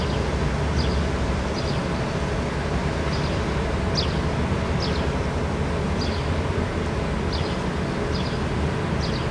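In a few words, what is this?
bird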